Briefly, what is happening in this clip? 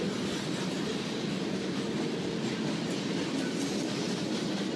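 Union Pacific freight train's cars, tank cars and centerbeam flatcars, rolling past with a steady rumble and clickety-clack of wheels over the rail joints.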